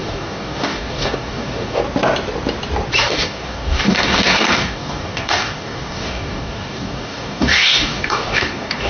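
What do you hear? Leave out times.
Hands handling and fitting hard plastic engine-bay parts, the air cleaner housing and wiring connectors.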